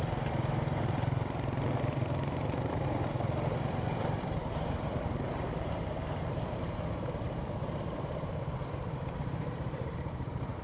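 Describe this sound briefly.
Step-through motor scooter engine running while riding, mixed with wind and road noise.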